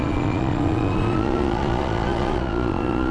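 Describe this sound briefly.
Pro stock race car's V8 engine running hard at speed, heard from inside the cockpit.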